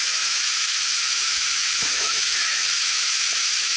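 Waterfall dropping off a rock overhang and splashing onto rock and a shallow pool close by: a steady, loud hiss of falling water.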